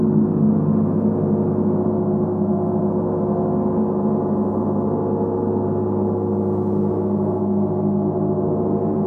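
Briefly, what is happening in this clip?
Three hanging gongs, a large central one and two smaller side gongs, played continuously: a steady, dense wash of many overlapping ringing tones, with some tones swelling and fading in slow pulses.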